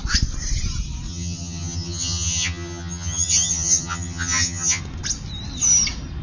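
Long-tailed macaques giving several high, wavering squeals that rise and fall in pitch, starting about two and a half seconds in, over a steady low rumble. A rustling hiss comes before the calls.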